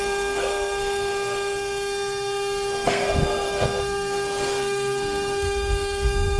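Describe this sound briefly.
Steady electrical hum, one held tone with evenly spaced overtones, over faint scattered rustling and knocks from mulch being spread by hand.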